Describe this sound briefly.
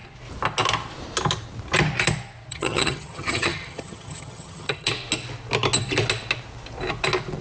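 Hand-work clatter on a Corvair flat-six's aluminium crankcase.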